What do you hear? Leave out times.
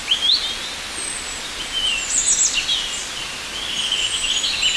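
Birds chirping and trilling: many short, high calls overlapping throughout, fairly faint over a soft hiss.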